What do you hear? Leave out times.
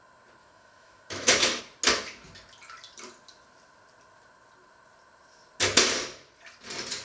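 Water from a kitchen tap running and splashing into a stainless steel sink in several short bursts, with knocks and rattles of washing up between them.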